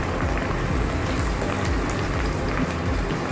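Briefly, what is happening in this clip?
Sliced onions frying in hot mustard oil in a kadai: a steady sizzle with many small crackling pops.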